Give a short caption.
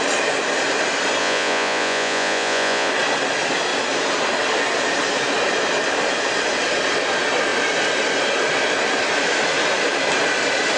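Covered hopper cars of a long freight train rolling past close by: a steady rumble and rattle of steel wheels on the rail.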